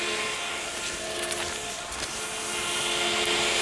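Bank of axial fans, EC and AC motor driven, running steadily at half airflow: a quiet, even whir with faint steady hum tones.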